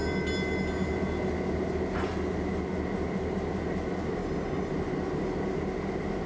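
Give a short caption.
Western Pacific 913, an EMD F-unit diesel locomotive, running steadily at low speed as it moves.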